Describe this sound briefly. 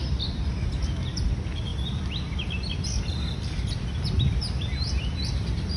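Many birds chirping with short, quick calls over a steady low rumble.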